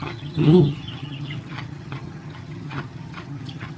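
A crunchy pickle being chewed, with scattered crisp crunches. About half a second in comes a short pitched vocal sound whose pitch rises and falls, louder than the chewing.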